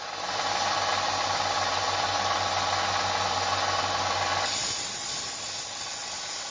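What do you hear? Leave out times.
Small 200-watt electric belt sander running while a piece of beef bone is ground flat on it. A steady motor hum carries three long stretches of harsh, hissing grinding as the bone is pressed to the abrasive.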